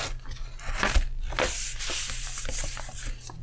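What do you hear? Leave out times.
A sheet of paper being folded by hand on a cutting mat.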